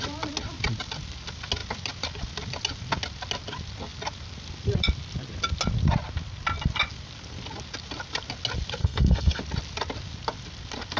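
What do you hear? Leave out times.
Metal spatula clinking and scraping against a wok while stir-frying onions and sliced vegetables in oil, in irregular quick strokes.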